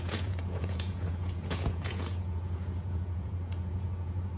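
Rustling of a cotton duvet cover and its plastic wrapping as it is lifted out and unfolded by hand, in a few short bursts over the first two seconds or so, then softer, over a steady low hum.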